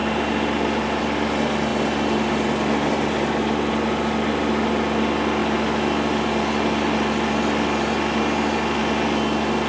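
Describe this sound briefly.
Kubota B2601 compact tractor's three-cylinder diesel engine running steadily at working speed, driving a PTO stump grinder at a stump.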